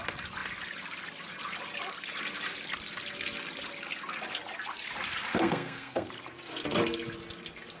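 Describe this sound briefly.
Water pouring and splashing as raw chicken pieces are rinsed and drained in aluminium basins, with sharp clanks and brief ringing from the metal pans.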